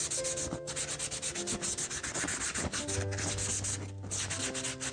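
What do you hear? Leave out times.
Birch wood rice paddle being sanded by hand with a small piece of sandpaper.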